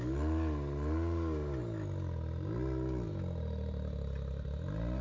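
Side-by-side UTV engine revving up and down in short throttle blips while rock crawling. It settles lower for a second or two after the middle, then picks up again near the end.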